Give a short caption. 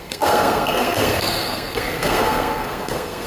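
Badminton rally.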